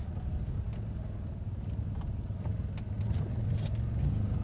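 Car engine and tyre noise heard from inside the cabin while driving slowly over a rough, broken road, with a few faint knocks. It gets louder near the end.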